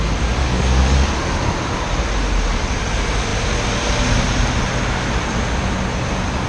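Road traffic: cars and vans driving through a city intersection, a steady low rumble with a slight swell about a second in, heard from a stationary scooter's action camera.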